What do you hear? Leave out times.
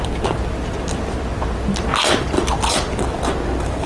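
Close-miked eating.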